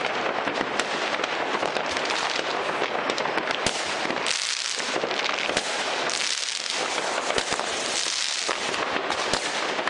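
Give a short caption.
Fireworks and firecrackers going off all over a city, a dense, unbroken crackle of countless pops and bangs blending into a steady wash of noise.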